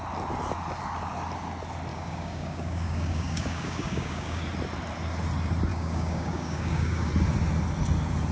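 Wind buffeting the microphone as a low, gusty rumble, growing louder about three seconds in and again near the end.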